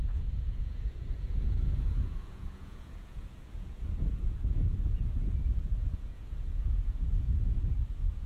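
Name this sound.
wind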